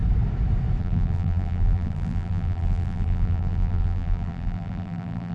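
Low road and tyre rumble inside the cabin of a moving Tesla Model 3 electric car, growing slightly quieter toward the end.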